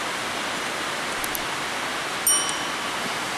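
Steady hiss of rain on a tin roof. About two seconds in, a sharp metallic ping rings briefly, a piece of metal striking metal.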